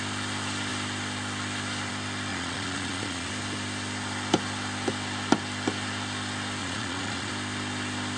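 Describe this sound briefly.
Hot air rework gun of a temperature-controlled soldering station blowing steadily at 60% flow, a constant airflow rush over a low mains-like hum, while it heats surface-mount resistors to melt their solder for removal.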